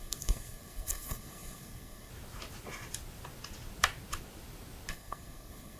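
A scatter of faint, irregular clicks and taps from fingers and nails handling a Google Pixel 6 smartphone, touching its glass back and aluminium frame.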